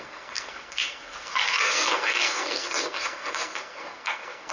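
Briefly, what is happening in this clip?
Crisp apple being bitten and chewed.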